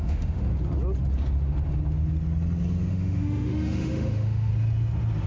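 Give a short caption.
Motorhome engine and road rumble heard from inside the cab while driving.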